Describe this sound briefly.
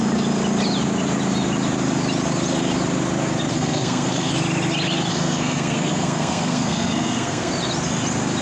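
Rainforest ambience: many birds chirping over a steady high insect drone.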